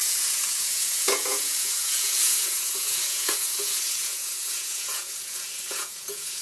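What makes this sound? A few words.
frying pan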